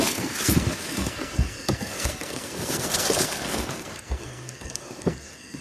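Handling noise on a phone's microphone: rustling with scattered light knocks and clicks, as the phone is moved about with its lens covered.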